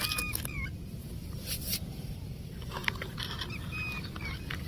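A plastic toy dump truck pushed by hand through loose sand, with faint scraping and light clicks. Two clusters of faint, short high calls from an animal sound in the background, one near the start and one about two-thirds through.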